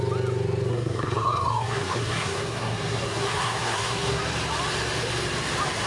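Polaris RZR side-by-side's engine running at low speed as it rolls past, a low, pulsing note that fades about two seconds in. A steady hiss from the wet street and scattered voices follow.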